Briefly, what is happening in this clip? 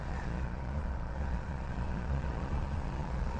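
Semi truck driving at road speed: a steady low rumble of engine and road noise.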